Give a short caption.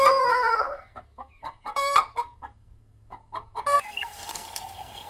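A series of animal calls one after another: first a quick run of short, high whimpers from a puppy.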